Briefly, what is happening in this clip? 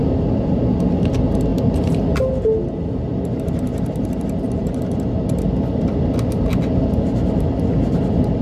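Scattered sharp clicks from the buttons of a Logitech G903 gaming mouse, newly fitted with Omron D2F-F-3-7 switches, being tested after a double-click and drag-release repair. The clicks sit over a steady low rumble.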